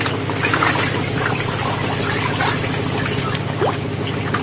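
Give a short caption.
Water splashing and trickling at the surface of a netted fish tank as fish stir the water.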